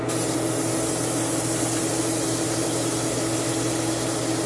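Butter sizzling in a hot pot: a steady hiss that starts suddenly just after the spoonful goes in and holds even.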